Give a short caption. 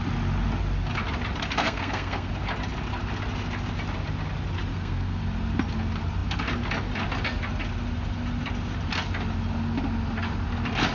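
Mini excavator's engine running steadily.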